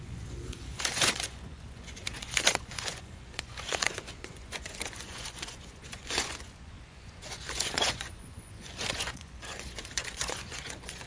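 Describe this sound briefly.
Irregular crinkling and rustling: about a dozen short bursts at uneven intervals, like something being handled, over a faint steady background.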